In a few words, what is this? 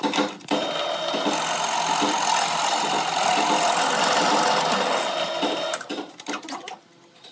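drill press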